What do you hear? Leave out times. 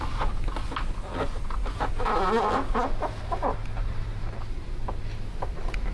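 Light taps and rubbing as hands press a rubber weatherstrip seal onto the top of a Jeep YJ's windshield frame, over a steady low hum.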